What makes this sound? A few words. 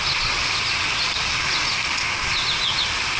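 birds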